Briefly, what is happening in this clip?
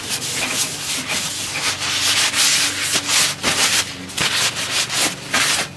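A paper towel and cloth rubbing in quick repeated strokes over the polished wooden body and handle of an antique hand plane, buffing the finish.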